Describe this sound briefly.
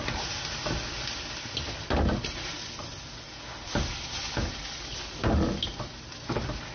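Noodles, egg and bean sprouts stir-frying in a stainless steel wok: a steady sizzle broken by irregular clanks and scrapes of metal utensils against the wok.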